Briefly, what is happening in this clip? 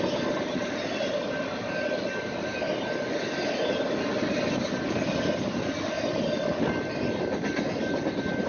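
Grade-crossing warning bell ringing.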